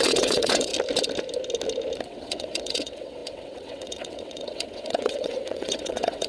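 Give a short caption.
Mountain bike rattling and crunching along a rough, rocky dirt trail, heard from the camera rider's own bike: a steady clatter of tyres, chain and frame.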